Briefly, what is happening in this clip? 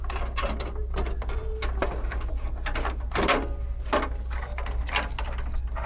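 Gloved hands moving power cables and fitting a motherboard into a PC case: irregular clicks, rustles and knocks of plastic and metal.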